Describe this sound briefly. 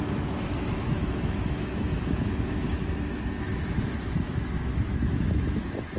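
John Deere tractor engine running under load as it pulls a McHale V6 round baler picking up hay, with the baler's machinery running alongside.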